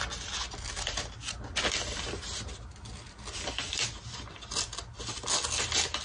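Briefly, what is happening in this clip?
Hand scissors cutting through paper in an irregular run of snips, with the paper rustling as it is turned and handled.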